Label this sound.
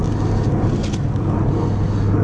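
engine hum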